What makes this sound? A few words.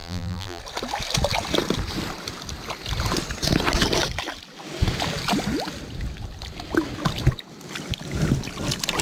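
water splashing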